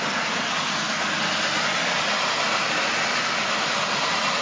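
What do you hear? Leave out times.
Fendt 312 Vario tractor working under way with a mounted Vogel&Noot MasterDrill pneumatic seed drill: a steady, loud engine-and-machinery noise with a lot of hiss.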